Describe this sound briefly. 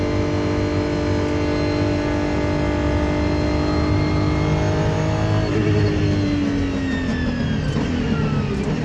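Apollo IE's V12 engine heard from inside the cabin under hard track driving: the revs fall away.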